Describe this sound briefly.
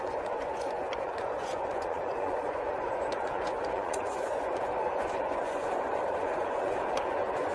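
Freight train hauled by an ET22 electric locomotive approaching: a steady running noise of wheels and motors that slowly grows louder.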